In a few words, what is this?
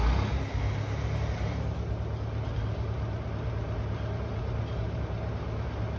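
tractor engine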